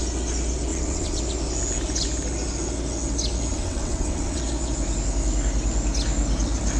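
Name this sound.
helicopter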